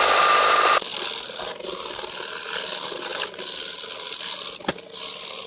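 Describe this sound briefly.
Belt sander grinding knife handle scales of wood bonded to brass.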